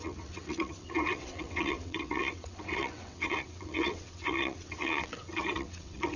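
Steel guide-pin bolt being hand-threaded into a brake caliper bracket: metal threads scraping in short strokes, about two a second. The turning is stiff, which the mechanic puts down to small bumps on the bolt threads.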